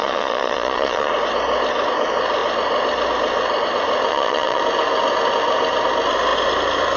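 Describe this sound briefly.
Heavy diesel truck engine sound running steadily, as simulated for a remote-control dump truck.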